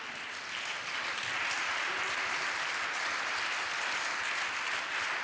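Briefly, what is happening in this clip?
Congregation applauding.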